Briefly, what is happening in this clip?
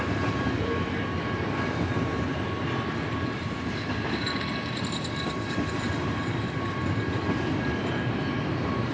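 Double-stack intermodal freight train's well cars rolling past at trackside.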